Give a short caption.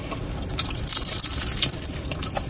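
Crisp fried samosa pastry crunching as it is broken apart by hand and eaten, with soft chewing.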